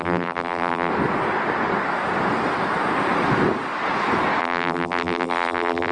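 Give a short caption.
Jet engines of a Boeing 737 airliner on landing approach and touchdown.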